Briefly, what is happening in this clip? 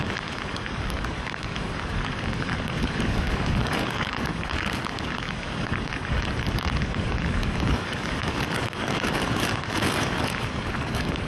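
Heavy hurricane rain with gusty wind: a steady wash of rain, many sharp raindrop hits, and uneven surges of low rumble.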